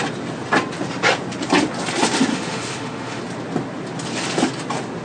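Paper and cardboard rustling, with a few light clicks and knocks, as items are handled in an open cardboard shipping box.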